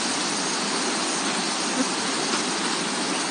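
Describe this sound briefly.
A steady, even hiss with faint scattered ticks and rustles, as fertilizer is scooped from a plastic bucket and spread by hand around the base of a tree.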